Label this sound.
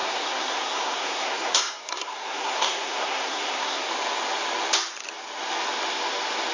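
rifle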